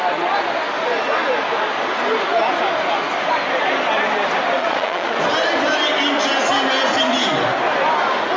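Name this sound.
crowd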